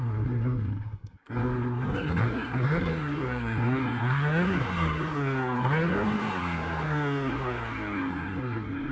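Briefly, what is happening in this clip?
Turbocharged Ski-Doo 850 two-stroke sled engine revved up and down again and again, its revs rising and falling freely because the drive chain has snapped and the engine no longer drives the track.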